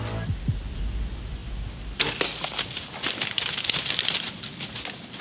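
A bow shot at a whitetail buck at close range: a dull low thump just under half a second in. From about one and a half seconds in, the hit deer runs off through dry leaves and brush in a long run of sharp cracks and rustles that thin out near the end.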